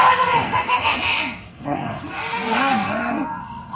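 Wordless human voices crying out in two bursts of about a second and a half each, with a short lull between them.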